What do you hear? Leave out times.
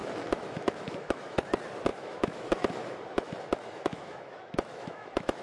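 Aerial fireworks bursting in quick succession: a rapid, irregular string of sharp bangs over a dense crackling hiss.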